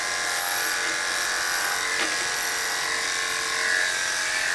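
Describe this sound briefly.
Corded electric dog clippers running with a steady buzz while shaving through a dog's thick coat, the pitch and level shifting slightly as the blades work through the fur.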